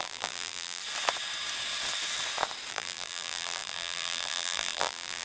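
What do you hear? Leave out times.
Automatic bore welder's welding arc crackling steadily as the torch rotates inside a worn link bore, with frequent sharp pops of spatter. It is laying a single build-up pass after a light clean-up cut, so the bore can be machined back to size.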